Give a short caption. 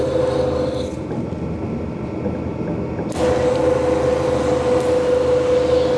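Two-roll rubber mill running while rubber compound is worked on its steel rolls: a steady whine over a rough mechanical noise.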